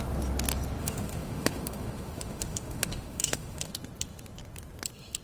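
Sparse, faint clicks and ticks over a low rumble, the whole fading out steadily.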